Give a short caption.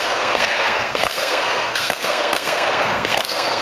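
Pistol fired in rapid strings of shots.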